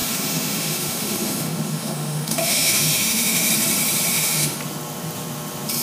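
Three stretches of high-pitched hiss, each about two seconds long, starting and stopping sharply with short pauses between, over a faint low hum.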